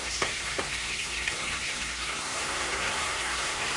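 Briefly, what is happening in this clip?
Kitchen faucet running steadily into the sink.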